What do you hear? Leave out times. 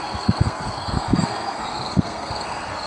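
Outdoor field ambience: irregular low thumps of wind buffeting the microphone, over a steady high chirping of insects.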